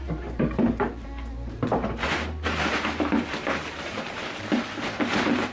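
Clear plastic accessory bags crinkling and rustling as bagged cables are handled, starting about two seconds in. Before that come a few sharp knocks and clicks of items being moved on a table.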